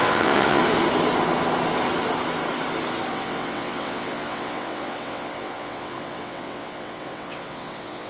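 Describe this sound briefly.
London Midland diesel multiple unit running past along the platform.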